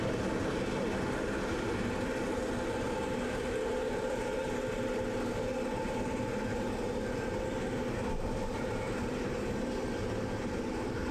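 Hyundai D4CB 2.5 CRDi common-rail diesel idling steadily in a freshly installed rebuilt engine; the sound drops abruptly just before the end.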